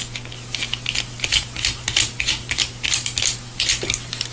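Small bit screwdriver turning out a screw from a titanium knife handle: faint, quick clicks in short irregular runs.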